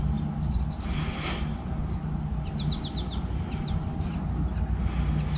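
Songbird calls over a steady low rumble: two quick trills of short descending notes, about a second in and again near three seconds, and a single high chirp about four seconds in.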